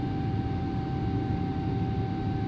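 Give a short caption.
General Electric GE90-115B turbofan of a Boeing 777-300ER at high thrust in the climb just after takeoff, heard from inside the cabin beside the engine.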